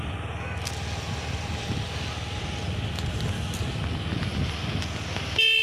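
Rumble of a moving two-wheeler's engine and wind noise while riding, then a vehicle horn honks three times in quick succession near the end, the first blast longer than the other two.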